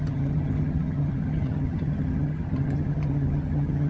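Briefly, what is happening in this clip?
Car driving at speed on an expressway, heard from inside the cabin: a steady rumble of engine and tyre road noise with a low hum.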